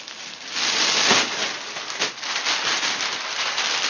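A plastic shipping bag rustling and crinkling as it is handled and shaken, loudest about a second in, with many small crackles.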